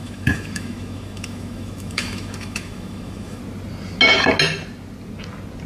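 Metal fork tapping and scraping against a ceramic plate a few times, then a louder clatter of clinks about four seconds in as the fork is laid down on the plate.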